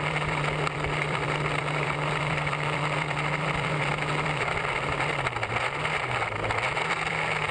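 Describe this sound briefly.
Motorcycle engine running at road speed, heard from a camera mounted on the bike, with a steady hiss of wind and road noise.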